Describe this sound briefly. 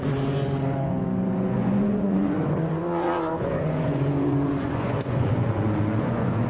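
Modified cars driving past one after another, their engines running.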